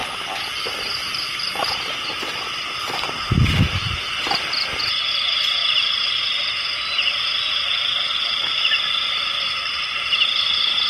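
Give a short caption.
Night insect chorus of crickets, a steady high chirring.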